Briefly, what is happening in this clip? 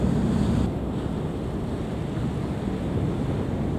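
JetBlue Airbus A321-231's IAE V2500 turbofan engines at takeoff thrust.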